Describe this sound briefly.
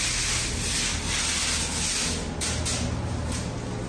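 Broom sweeping dust and grit across a marble floor.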